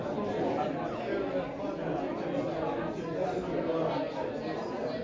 Amesbury, Salisbury, UK - 018 Public consultation